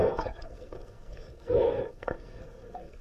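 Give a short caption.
Underwater sound through the camera's housing.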